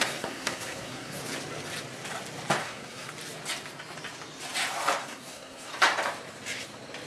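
A handful of irregular knocks and clatters, the loudest about five and a half seconds in, over a steady low hiss.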